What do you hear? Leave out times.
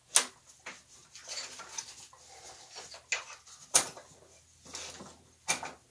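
Scattered clicks and knocks of a drive belt being worked by hand off and onto the step pulleys of a Craftsman Model 103 four-speed lathe, to shift it to its lowest speed.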